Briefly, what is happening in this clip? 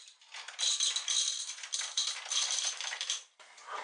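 Sparkling water poured from a plastic bottle into a tall glass, in two stretches; in the later one the pitch rises as the glass fills.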